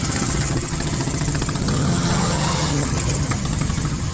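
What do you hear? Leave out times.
Trials motorcycle engine idling.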